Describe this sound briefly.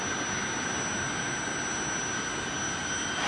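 Steel-bar induction hardening and tempering line running: a steady, loud machinery roar with a thin, high-pitched steady tone held throughout.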